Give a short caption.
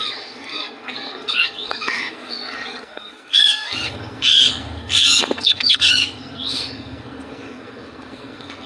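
Indian ringneck parakeet calling.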